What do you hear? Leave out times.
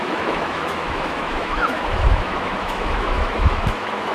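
River current rushing steadily over a shallow riffle.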